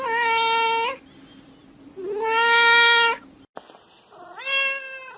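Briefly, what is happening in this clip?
House cats meowing, one after another.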